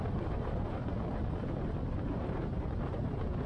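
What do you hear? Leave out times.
Motorcycle cruising at highway speed, with wind rushing over the microphone on top of the engine and tyre noise.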